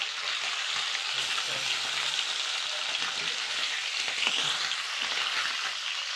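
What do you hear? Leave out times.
Small sea fish sizzling as they fry in hot mustard oil in an iron kadai, with clicks and scrapes of a metal spatula turning them.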